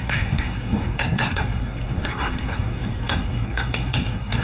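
Metal spoon stirring a mash of roasted eggplant and saltfish in a glass bowl, with irregular clinks and scrapes against the glass, a few of them ringing briefly.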